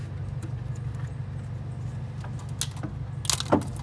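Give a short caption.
Wrench work on the A/C compressor's mounting bolts.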